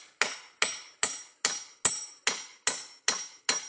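Hammer driving a nail into the wooden roof frame of a hut: about ten steady, evenly spaced blows, between two and three a second, each with a short metallic ring.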